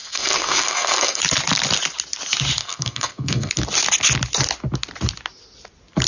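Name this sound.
plastic packaging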